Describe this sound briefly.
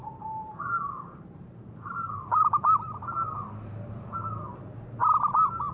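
Zebra dove (perkutut) singing.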